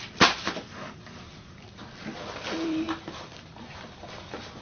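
Cardboard packaging being handled: a sharp tap about half a second in, then lighter knocks and scraping as a cardboard insert is lifted out of a shipping box.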